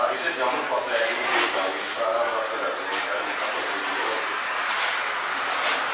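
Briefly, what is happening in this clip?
A person's voice making speech-like sounds with no words the recogniser could pick out.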